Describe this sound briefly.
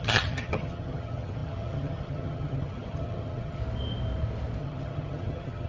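Fish oil softgels rattling and clicking in a plastic bottle as they are shaken out.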